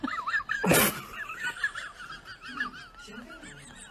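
High-pitched, wavering laughter that giggles on throughout, with a sharp noisy burst about a second in.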